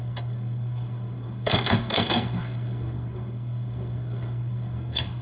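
Keys of a 1953 Royal Quiet De Luxe manual portable typewriter being struck, each type bar hitting the platen: a quick cluster of strikes about two seconds in, then two lighter clicks near the end.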